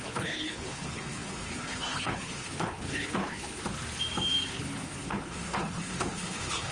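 Butcher's knife chopping chicken on a thick wooden chopping block: about a dozen sharp knocks at an irregular pace, over a steady low background rumble.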